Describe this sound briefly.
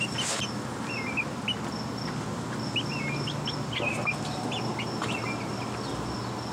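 Young pullets, five to seven weeks old, peeping and cheeping in many short high chirps.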